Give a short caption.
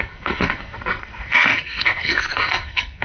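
Stiff white cardboard packaging handled by hand: an inner box lifted out and its lid slid open, with irregular scraping, rustling and small taps.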